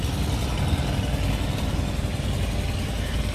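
Steady low rumble of a car's engine and road noise heard from inside the cabin while riding, with a voice starting near the end.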